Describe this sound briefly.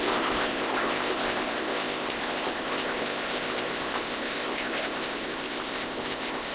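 Steady, even rushing noise like heavy rain, with little bass: the masking track of a subliminal audio.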